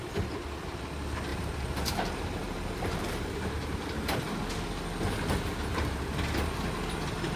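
Garbage truck's diesel engine running as the truck moves slowly and draws up beside the bins, with a few sharp clicks over it.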